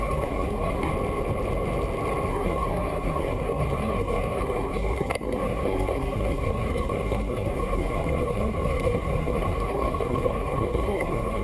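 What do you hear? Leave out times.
Steady, loud wind rushing over a GoPro's microphone while riding a road bike on asphalt.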